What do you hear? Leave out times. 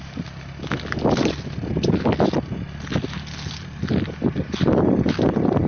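Engines of six-wheeled all-terrain vehicles running under load with a steady low hum while a vehicle that has broken through the ice is pulled out by cable.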